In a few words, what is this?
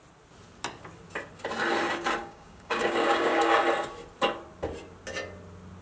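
toy truck axle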